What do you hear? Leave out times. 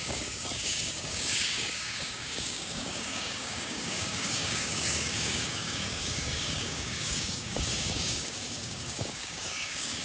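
Mi-17 helicopter's twin turbine engines and rotor running, a steady dense din.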